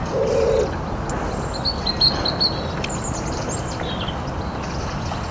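Small songbirds chirping in short high calls a few times, over a steady open-air background hum. A brief low buzzy sound comes about half a second in.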